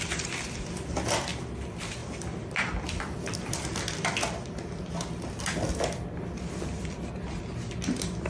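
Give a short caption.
Scattered light clicks and knocks, about nine at irregular intervals, from handling an airsoft gun and its gear, over a low steady hum.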